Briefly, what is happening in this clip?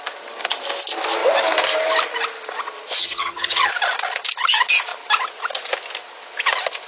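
Irregular sharp clicks and knocks of lumber and tools being handled as a wooden frame is screwed together, with short wavering whines from a cordless drill.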